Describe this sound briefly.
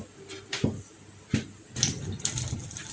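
Cooking oil heating in a kadai on a gas burner, faint.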